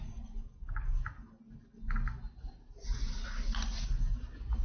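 A few soft computer mouse clicks, a sharper one near the end, over a low steady background hum.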